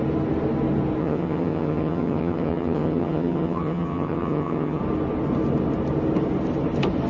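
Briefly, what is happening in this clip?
Steady engine and tyre noise from inside a moving car on a wet road, an even low rumble with no sudden changes.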